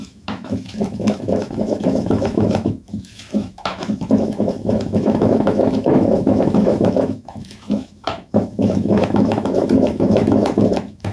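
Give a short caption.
Plastic spatula stirring thick cake batter in a plastic tub, working cocoa powder into it.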